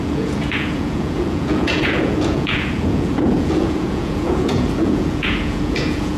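Pool balls clicking several times at irregular intervals over a steady room hum, the loudest knock about halfway through.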